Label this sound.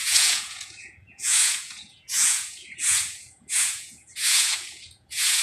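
broom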